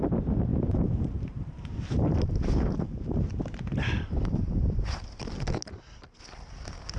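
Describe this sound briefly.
Conifer branches rustling, cracking and scraping as a person climbs up through the tree with a camera strapped on, hands and body brushing bark and twigs in an uneven run of crackles and knocks.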